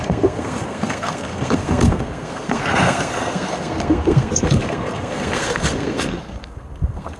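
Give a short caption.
Water splashing and a run of sharp knocks and clatters as a snapper is netted and lifted aboard a jetski.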